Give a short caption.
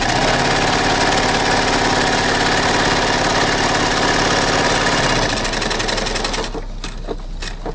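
Pfaff computerized sewing machine stitching through flannel.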